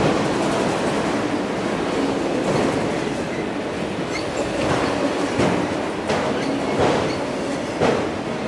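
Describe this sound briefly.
Empty autorack freight cars rolling past close by: a steady rumble and rattle of steel wheels on rail.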